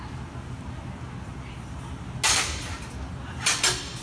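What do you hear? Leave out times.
Steel ring on an overhead ninja-warrior obstacle track clanking against its rail as it is hung on and jerked.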